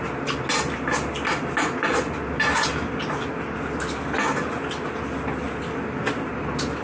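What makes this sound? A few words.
spoon and pan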